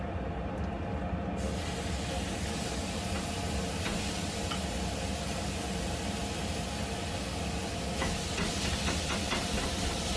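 Minced meat dropped into a hot nonstick square egg pan and sizzling on high heat, the sizzle starting about one and a half seconds in and holding steady. Over a steady low hum, a few sharp clicks come in quick succession in the last third as the meat is stirred in the pan.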